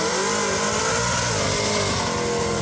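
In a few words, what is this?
car engine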